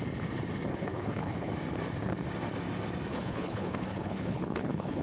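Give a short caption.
Wind buffeting the microphone over the steady running of a moving vehicle's engine.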